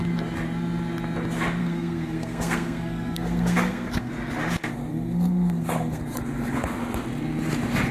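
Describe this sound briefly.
Two-stroke chainsaw running at high revs while cutting into the base of a standing tree. Its pitch dips and recovers several times as the chain bogs down and frees in the cut.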